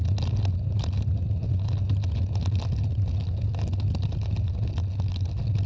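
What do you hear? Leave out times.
Mountain bike rolling fast downhill on a loose gravel track: a steady low rumble of wind and vibration on the mounted camera's microphone, with a light crackle of tyres on stones and scattered small clicks and rattles.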